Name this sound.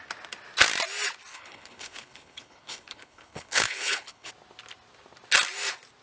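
power tool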